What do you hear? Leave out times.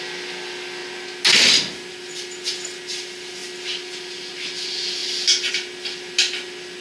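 Light rustling and small clicks of someone moving about and handling parts.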